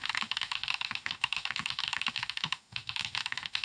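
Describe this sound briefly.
Fast, continuous typing on a Zoom75 TIGA mechanical keyboard with stock WS POM+ switches and Cherry-profile PBT keycaps, built with no foam.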